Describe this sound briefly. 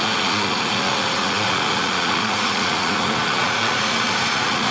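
Ford tractor diesel engines working under load together with a trailed forage harvester chopping and blowing grass.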